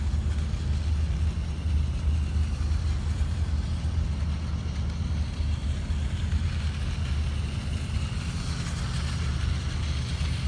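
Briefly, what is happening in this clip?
Outdoor fountain water splashing, swelling and fading several times, over a steady low hum.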